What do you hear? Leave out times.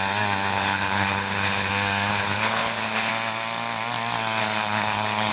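Small petrol mini weeder (mini tiller) engine running hard under load as its tines dig through loose soil. The steady, loud engine note dips and recovers slightly now and then as the load changes.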